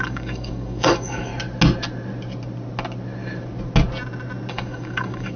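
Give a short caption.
Irregular sharp clicks and knocks of a small screwdriver and the plastic housing of a touchscreen weather display being handled during disassembly.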